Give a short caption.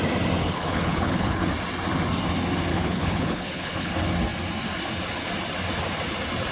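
Kubota DC-105X combine harvester running: a steady, loud engine drone with a dense mechanical clatter.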